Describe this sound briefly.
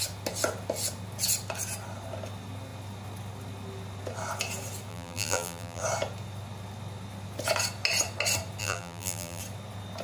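A steel spoon scrapes and clinks against a stainless steel pan and a steel box as thick kalakand mixture is scooped out and spread. The clinks come in irregular clusters over a steady low hum.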